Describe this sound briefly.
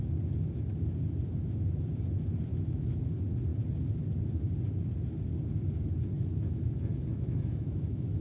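Steady low rumble of an airliner heard from inside the passenger cabin in flight: engine and airflow noise.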